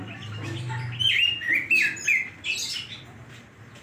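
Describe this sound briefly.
Caged Oriental magpie-robin singing in short, scattered bursts of sharp whistled notes and quick chirps.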